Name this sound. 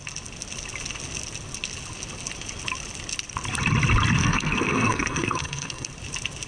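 scuba regulator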